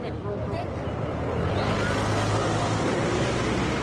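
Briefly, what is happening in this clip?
Outdoor ambience.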